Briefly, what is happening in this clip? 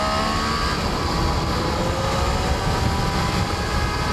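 Sport motorcycle engine at track speed under heavy wind rush on the mount-level microphone.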